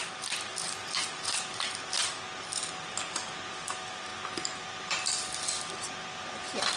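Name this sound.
spice grinder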